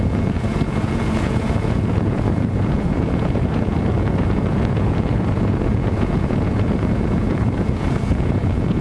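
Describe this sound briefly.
DJI Phantom 2 quadcopter's motors and propellers buzzing steadily in flight, as heard from a camera on the drone itself.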